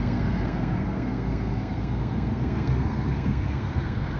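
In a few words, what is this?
traffic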